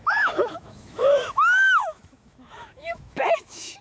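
Young women's voices squealing and shrieking in play: a string of short, very high-pitched cries that rise and fall in pitch, the longest and loudest about two seconds in, with shorter ones near the end.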